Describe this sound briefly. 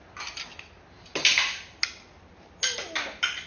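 Hard plastic toys clattering as they are dropped into a plastic Mega Bloks storage bucket.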